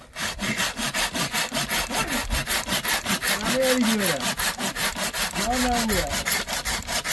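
Hand saw cutting into a dry tree branch with quick, even back-and-forth strokes, about five a second, starting just under half a second in.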